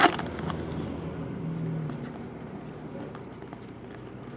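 Foil trading-card pack wrapper crinkling and tearing open in two quick bursts near the start, then quieter rustling of cards being flipped through by hand.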